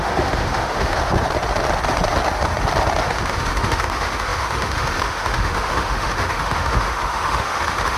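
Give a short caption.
Wind rushing and buffeting against the phone's microphone, a steady noisy rush with crackling low rumbles.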